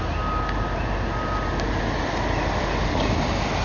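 Car engine and tyres giving a steady low rumble as the red sedan rolls up close and idles. A faint, steady high tone sounds during the first half.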